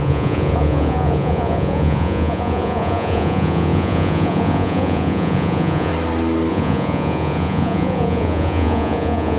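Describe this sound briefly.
Diesel tractor engines running loud and steady with a strong low hum, as two tractors coupled back to back pull against each other in a tochan tug-of-war. A crowd's voices shout over them.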